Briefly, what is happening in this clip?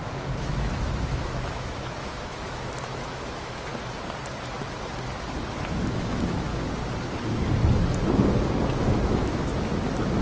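Steady rain with low rolling thunder that swells and fades several times.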